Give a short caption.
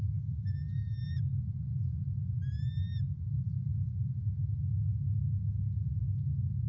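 Bald eagle calling at the nest.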